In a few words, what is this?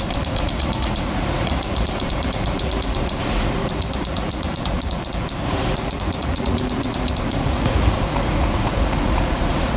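computer mouse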